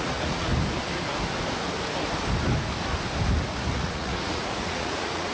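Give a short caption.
Shallow stream running over stones, a steady rush of flowing water, with wind buffeting the microphone now and then as low rumbles.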